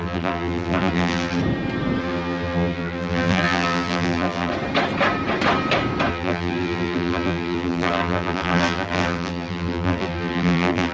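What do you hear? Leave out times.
Scrap-handling machine's engine and hydraulic grapple running steadily while scrap metal is picked up and dropped.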